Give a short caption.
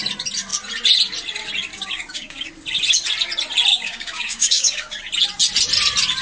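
A flock of budgerigars chattering, many birds calling at once in a continuous mix of warbling chirps and sharp squawks.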